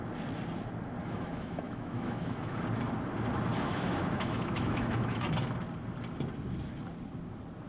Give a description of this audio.
Lorenzo Hurricane beating the window where i was sleeping at a frightening night.